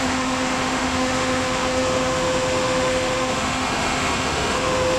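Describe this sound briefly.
Travelift boat hoist's engine and drive running steadily while it holds a sailboat in its slings, a constant machine hum with a steady whine in it.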